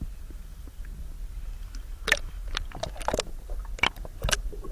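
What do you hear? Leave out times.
Muffled underwater sound from a camera dunked in lake water.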